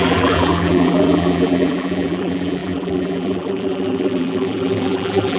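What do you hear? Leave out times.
Two motor vehicles passing by one after the other.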